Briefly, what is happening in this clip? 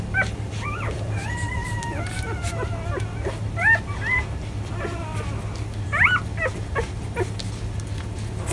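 Five-day-old Labrador Retriever puppies squeaking and whimpering while they nurse.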